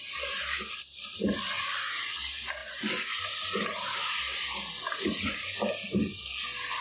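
Mutton pieces sizzling in hot oil in a clay handi, a steady frying hiss, while a wooden spatula stirs them with irregular scrapes and knocks against the pot. The meat is being fried with its masala (bhuna).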